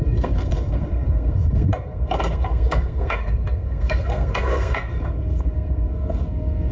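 Sharp knocks and clicks of hand work on the timber bracing of a door frame, bunched in the middle with the loudest near the end, over a steady low rumble.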